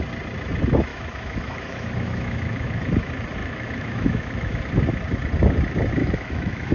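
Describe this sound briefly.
JCB Loadall telehandler's diesel engine running as it works its forks to lift a pallet off a lorry bed.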